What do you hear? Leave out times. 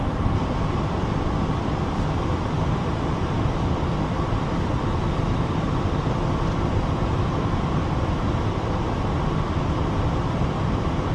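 Steady low rumble inside an Airbus A320 cockpit as the airliner taxis on its engines at idle thrust.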